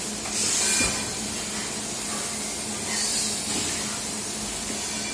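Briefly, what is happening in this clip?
Cup thermoforming machine with robot-arm stacker running: a steady machine hum.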